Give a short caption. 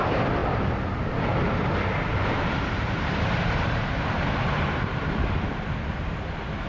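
General Electric GE90-115B jet engines of a Boeing 777-300ER running as it touches down and rolls out on the runway, with wind noise on the microphone.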